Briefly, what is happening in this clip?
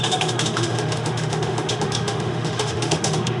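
Wire whisk beating egg yolks and oil in a glass bowl to make mayonnaise, heard as several bursts of rapid clinking against the glass. A steady low hum sits underneath throughout.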